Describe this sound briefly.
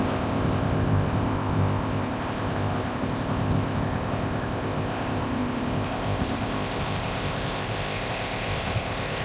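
N700 series Shinkansen train pulling out of the station, its steady running noise growing louder as it gathers speed.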